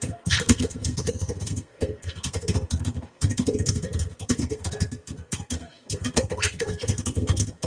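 Typing on a computer keyboard: a quick run of key clicks broken by a few short pauses.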